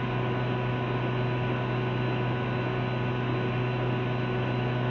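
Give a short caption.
Steady electrical hum from a powered-up Prusa i3 3D printer standing still.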